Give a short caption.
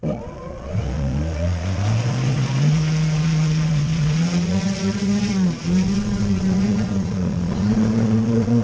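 Electric motor and propeller of a quarter-scale Hangar 9 J3 Cub RC plane being gradually throttled up.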